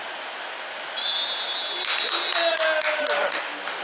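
Open-air sound at a football match: a steady noise haze, then a high, steady whistle tone about a second in that lasts over a second. It is followed by a quick run of sharp claps, about four a second, mixed with players' shouts.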